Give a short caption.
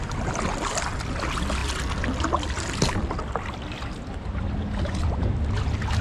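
Kayak paddles dipping and splashing in the canal water, in short irregular strokes, over a steady low rumble of wind on the microphone.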